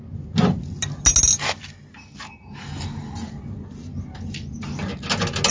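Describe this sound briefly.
Hand tools clicking and clinking against the brass service valve fittings of a split air conditioner's outdoor unit. Scattered small metallic ticks.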